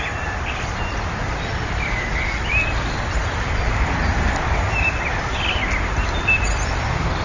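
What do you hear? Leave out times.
Songbirds singing outdoors: many short chirps and whistles from more than one bird, scattered throughout, over a low steady background rumble.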